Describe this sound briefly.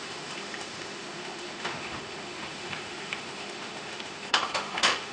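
Chicken pieces deep-frying in a small pot of hot oil: a steady bubbling crackle dotted with small ticks.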